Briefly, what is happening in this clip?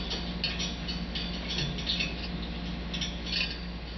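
African grey parrot working a plastic ball with its beak on top of its cage.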